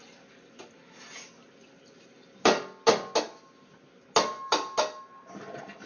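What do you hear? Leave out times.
Rice being washed by hand in a stainless steel bowl in a sink.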